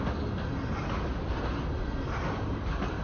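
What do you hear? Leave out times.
Double-stack intermodal well cars rolling past with a steady rumble and wheel clatter.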